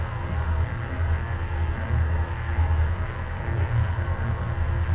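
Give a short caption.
Steady low electrical hum with an even hiss and a faint thin tone, unchanging throughout, with no footsteps or other events.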